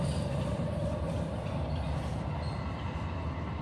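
Sacramento light rail train running at speed, heard from inside the car: a steady rumble of wheels on the track, with a couple of brief high squeaks.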